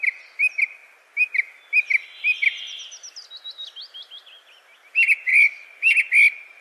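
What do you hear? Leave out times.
Songbirds calling.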